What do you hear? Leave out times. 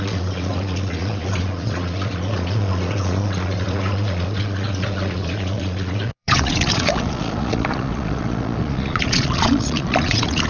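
A steady low hum with faint scattered clicks as a litter of puppies feeds from a shared bowl.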